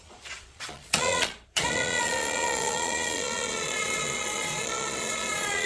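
Linear actuator's electric motor whining steadily as it drives the trolling motor's tilt mount, starting about two seconds in after a short louder burst.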